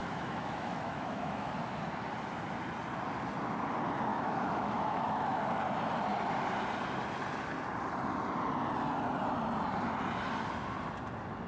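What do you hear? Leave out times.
Airbus A320's twin turbofan engines at takeoff power as the jet runs down the runway, lifts off and climbs away.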